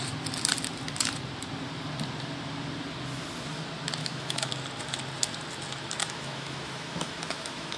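Scattered light clicks and rustles of fingers handling a small plastic packet and sprinkling tiny candy sprinkles onto a Popin' Cookin' candy, over a low steady hum.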